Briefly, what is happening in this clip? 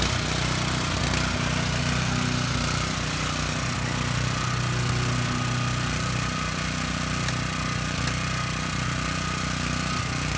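Small single-cylinder petrol engine of a BCS two-wheel walk-behind tractor running steadily under load as it pulls a hiller-furrower through garden soil.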